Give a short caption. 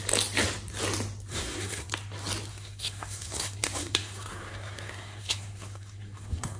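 Glossy slime stretched, folded and squeezed by hand, giving irregular sticky crackles, clicks and pops as it pulls apart and presses together. A steady low hum runs underneath.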